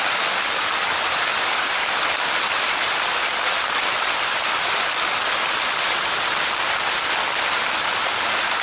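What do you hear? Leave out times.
Light rain falling on a Monstera deliciosa leaf.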